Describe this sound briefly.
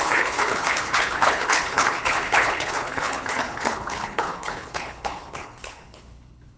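Audience applauding, many hands clapping.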